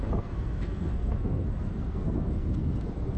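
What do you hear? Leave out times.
Wind buffeting the microphone of a moving rider, a steady loud rush with most of its weight low, over traffic noise.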